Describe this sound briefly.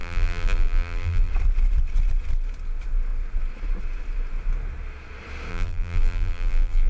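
Wind buffeting a helmet-mounted camera's microphone at speed, over the rumble and rattle of a downhill mountain bike's tyres on a dirt and gravel trail.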